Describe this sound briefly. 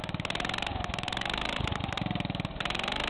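Briggs & Stratton 8 HP single-cylinder engine on a riding mower running with its muffler removed, open exhaust.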